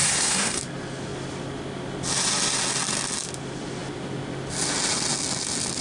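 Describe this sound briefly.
A hot branding iron sizzling as it is pressed onto steamed brown-sugar manjū buns to sear a mark into their tops.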